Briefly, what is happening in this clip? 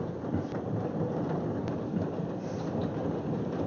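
Thunder rumbling low and steady during a thunderstorm, with a few faint sharp ticks.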